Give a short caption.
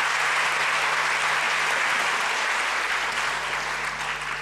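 Audience applauding.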